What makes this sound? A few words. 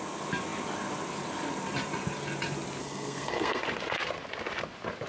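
footsteps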